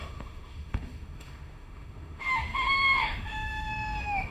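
A rooster crowing once, a call of about two seconds that starts about halfway through and ends in a long held note falling slightly at the end.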